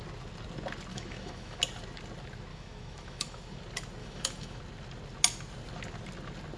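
Water at a rolling boil in a stainless steel pot with a slab of beef being blanched in it, a steady low bubbling. A few light clicks come as wooden chopsticks prod the meat and touch the pot.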